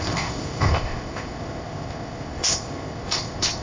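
Four short, sharp clicks spread over a few seconds, the loudest about two and a half seconds in, over a faint low steady hum.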